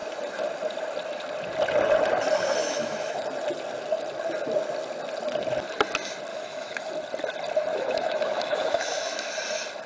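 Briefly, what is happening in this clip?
Muffled underwater sound heard through a camera housing: a steady hum under a wash of water noise.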